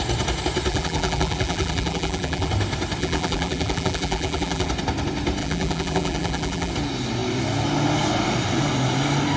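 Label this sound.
truck engine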